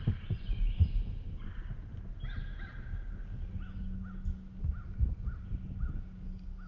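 A series of short bird calls, repeated about two or three times a second, over footsteps and rustling in dry leaf litter that stop about six and a half seconds in.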